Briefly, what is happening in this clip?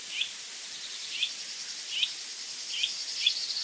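Countryside ambience of birds and insects.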